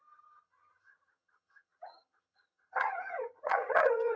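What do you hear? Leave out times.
A puppy crying: three or four bouts of short yelping barks and howl-like cries, with a thin, high whine drawn out between some of them. This is the crying of a puppy left alone.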